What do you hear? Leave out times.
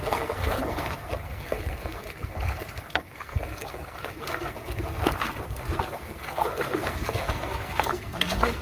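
Small waves lapping and splashing against a rocky lakeshore, an uneven wash of water over a steady low rumble.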